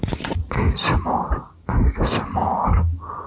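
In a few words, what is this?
plastic case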